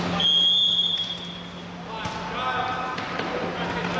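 Referee's whistle: one long, high blast near the start, signalling the set kick. About two seconds in comes a sharp knock of the ball being struck, followed by players calling out, with a steady low hum underneath.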